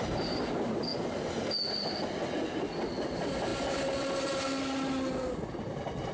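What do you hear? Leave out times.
Diesel-hauled commuter train coaches rolling past close by, wheels clacking over the rail joints with bursts of high wheel squeal.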